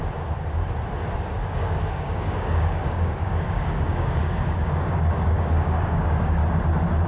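Autorack freight cars rolling past on the rails: a steady rumble of steel wheels on track, growing a little louder about two and a half seconds in.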